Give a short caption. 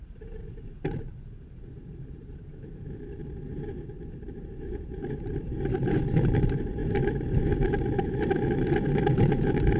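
City traffic and road rumble heard from a bicycle riding in traffic, with a double-decker bus running close alongside.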